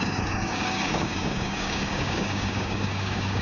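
Farm machinery engine running steadily with a low hum, with wind noise on the microphone.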